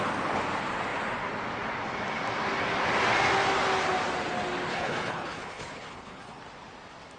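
Semi tanker trucks passing by on a highway: tyre and engine noise swells to a peak near the start and again about three and a half seconds in, then fades away.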